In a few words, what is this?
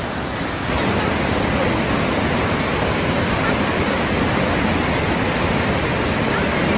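waterfall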